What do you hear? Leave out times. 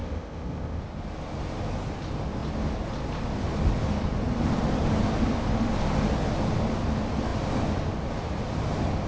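Wind buffeting the microphone in gusts.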